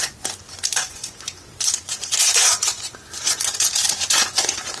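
Wrapper of a 1989 baseball card pack being torn open and crinkled by hand, in several crackly rustling bursts. The loudest rip comes about two and a half seconds in.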